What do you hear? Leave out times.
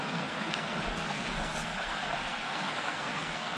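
Small rocky creek running: a soft, steady rush of water over stones.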